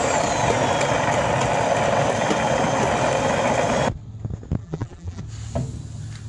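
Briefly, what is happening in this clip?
Cordless drill driving a roller malt mill, crushing malted barley: a steady high motor whine over the grinding of the grain.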